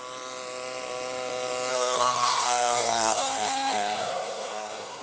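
Radio-controlled model Jodel Robin's 30cc petrol engine and propeller in a low, fast flyby. The engine note grows louder to a peak about two and a half seconds in, drops in pitch as the plane passes, then fades.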